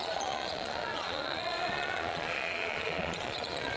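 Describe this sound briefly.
Basketball game sounds in a large gym: a basketball bouncing on the hardwood court, short high sneaker squeaks, and the overlapping chatter of players and spectators.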